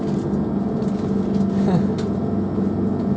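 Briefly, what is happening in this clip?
Steady hum inside the carriage of a stationary Class 387 Electrostar electric train: its air conditioning and onboard equipment running at the platform.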